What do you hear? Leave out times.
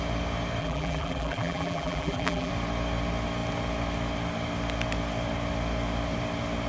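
A steady mechanical hum from a running machine, with several steady tones over a low rumble, and a few faint ticks.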